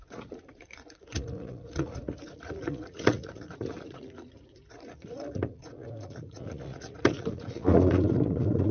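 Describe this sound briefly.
Fishing handline being hauled in hand over hand aboard a small wooden boat, with many sharp knocks and clicks as the line and gear strike the hull.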